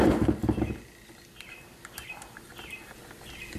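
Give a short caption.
Motor of a repaired Craftsman 3/8-inch corded drill running again after a broken wire was reconnected.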